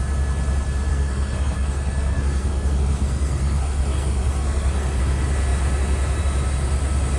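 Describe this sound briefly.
Helicopter in flight.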